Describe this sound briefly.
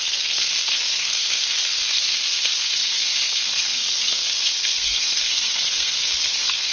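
Eggs sizzling steadily in hot oil in a frying pan as they are scrambled, a high, even hiss.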